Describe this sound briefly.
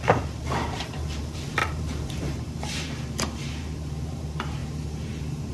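Several sharp wooden knocks and clicks as CNC-cut plywood table parts are handled, knocked against one another and slotted together on a workbench, over a steady low hum.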